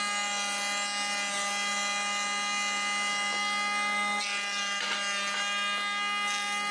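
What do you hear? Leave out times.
Thickness planer running with a board feeding through it: a steady motor whine over the hiss of the cutterhead shaving the wood, with a few brief knocks.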